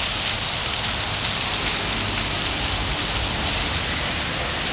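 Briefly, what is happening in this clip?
A steady, even hiss of outdoor background noise.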